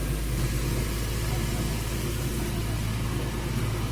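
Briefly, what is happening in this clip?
Diesel truck engine running at low speed, heard from inside the cab as a steady low drone while the truck crawls across a yard.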